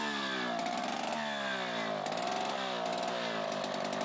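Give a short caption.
Soviet Druzhba two-stroke chainsaw running, its throttle blipped again and again so the engine speed rises and falls. The owner says it runs a bit rich.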